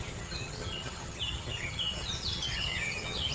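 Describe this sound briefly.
Birds chirping in scattered bursts of quick short notes, over a steady low background rumble.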